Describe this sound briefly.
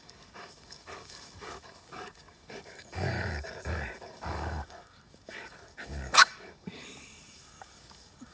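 Large dog gnawing on a thick branch: scattered wet crunches and wood cracks.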